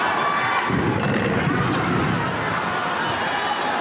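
A basketball being dribbled on a hardwood court over the steady noise of a large arena crowd.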